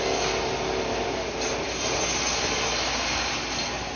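Power saw cutting through wood, a steady rasping noise with a short louder patch about one and a half seconds in.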